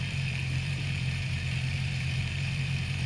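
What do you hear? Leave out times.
Homemade RC model tractor's rotavator spinning at speed, its small electric motor and gear drive giving a steady hum with a high whine on top.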